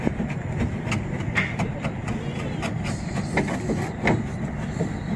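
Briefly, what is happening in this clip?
Scattered wooden knocks and clicks as a plank of a wooden boat frame is handled and fitted, over a steady low rumble.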